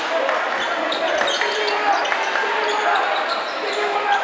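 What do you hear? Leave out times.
Crowd voices chattering in a gym, with a few louder shouts, while a basketball is dribbled on the hardwood court with short, sharp bounces throughout.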